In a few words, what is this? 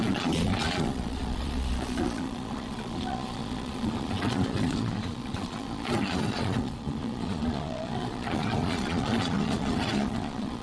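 truck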